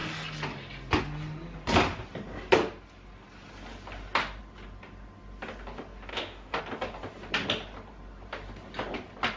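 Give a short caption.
Red wet-and-dry shop vacuum being put away.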